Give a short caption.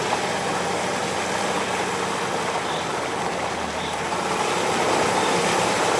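Nissan Patrol SUV's engine running at low speed as it crawls through deep mud, growing steadily louder as it approaches.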